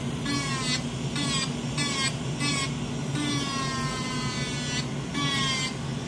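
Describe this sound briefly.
Electric nail drill (e-file) with its bit grinding a nail in short repeated passes, the high whine dipping in pitch each time the bit bears down on the nail. A steady low hum from the Nova Flair II dust collector's fan runs underneath.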